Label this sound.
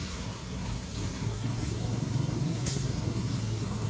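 voices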